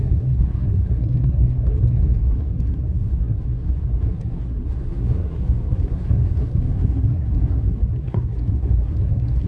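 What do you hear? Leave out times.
Campervan being driven, heard from inside the cab.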